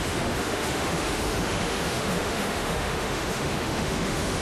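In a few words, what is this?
water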